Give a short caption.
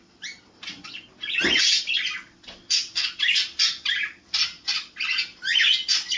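Pet cockatiel and budgerigars chirping and squawking, short high calls coming in quick runs with only a few brief pauses.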